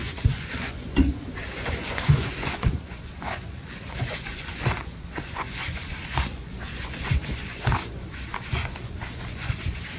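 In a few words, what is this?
crochet hook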